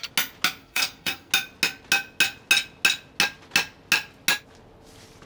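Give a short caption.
A hammer striking a long metal rod being driven into a wooden orchid mount.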